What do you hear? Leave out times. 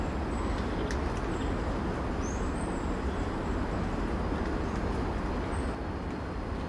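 Rainforest ambience.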